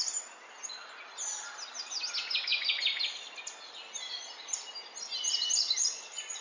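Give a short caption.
Birds singing: a continuous string of high chirps and fast trills, phrase after phrase with short pauses, over a steady light hiss.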